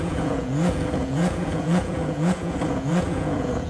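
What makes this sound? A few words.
car exhaust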